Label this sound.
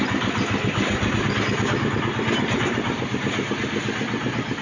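engine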